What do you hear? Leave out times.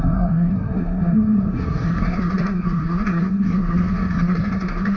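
The BMW E30's M50B28 inline-six engine, heard from inside the stripped cabin, revving hard with its pitch rising and falling.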